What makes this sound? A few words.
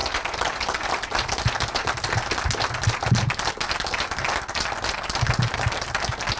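audience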